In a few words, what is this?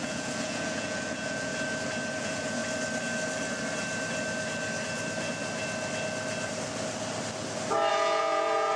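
locomotive horn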